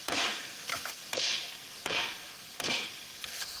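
Repeated chopping blows while a squirrel is being cleaned: about six sharp strikes, roughly one every two-thirds of a second, each followed by a brief rasp. The blows are the hacking needed when no sharp knife is used.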